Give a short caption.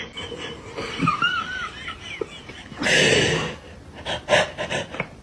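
Laughter with wheezing breaths, coming in several irregular bursts.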